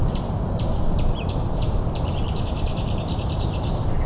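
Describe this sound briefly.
Many small birds chirping and singing in a busy chorus, over a steady low rumble of wind on the microphone.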